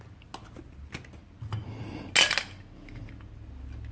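Light clicks and taps of a Zebco 733 spincast reel and its small parts being handled, with one louder, short metallic clatter a little past halfway.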